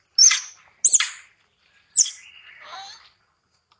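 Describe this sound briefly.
A bird calling.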